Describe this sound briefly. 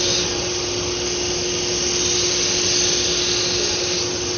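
Belt grinder running with a steady motor hum while a thin steel Takeda nakiri blade is pressed to the abrasive belt in repeated passes.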